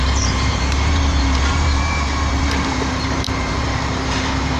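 Garbage truck engine running with a steady low rumble and hum, swelling slightly around the middle.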